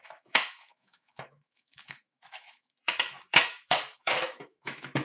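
Wrappers of 2016-17 Upper Deck hockey card packs crinkling as the packs are pulled from the box and stacked on a counter: a series of short crackles, busiest in the second half.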